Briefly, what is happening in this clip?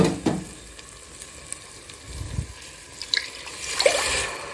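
Water poured from a steel tumbler into a steel pressure cooker onto rice, splashing into the pot, with several sharp metal knocks against the cooker.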